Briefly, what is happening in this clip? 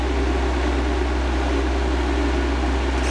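L&T-Komatsu PC mini excavator's diesel engine running steadily close by, with scattered clanks and rattles as the machine works.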